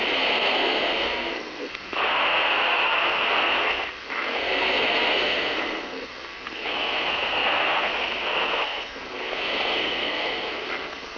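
Breathing picked up close on the driver's helmet microphone: about six slow breaths, each a second and a half to two seconds long, with short pauses between.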